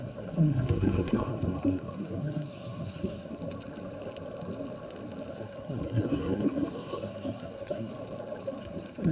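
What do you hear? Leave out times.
Underwater recording of scuba divers breathing through their regulators.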